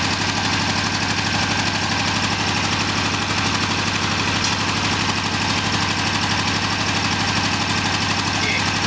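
A Gravely garden tractor's engine running steadily, close by, with a rapid, even exhaust beat.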